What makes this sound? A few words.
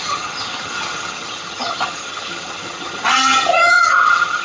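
peafowl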